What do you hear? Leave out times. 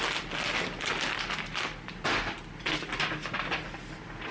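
Plastic poly mailer bags and a paper shipping label being handled: irregular crinkling and rustling with a few sharp taps, over a faint steady hum.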